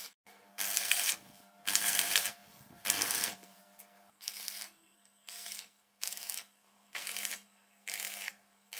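Stick (arc) welder crackling through a run of short tack welds on a steel frame: about ten bursts, each under a second, the first few loudest. A faint low hum runs underneath.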